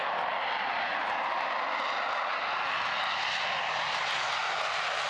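Boeing F/A-18 Super Hornet taking off, its twin jet engines a loud, steady rushing roar.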